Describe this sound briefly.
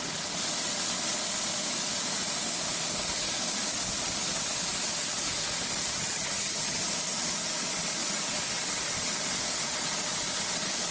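Pressure washer engine running steadily, with the hiss of water jets from a 14-inch BE Whirlaway surface cleaner being worked over concrete.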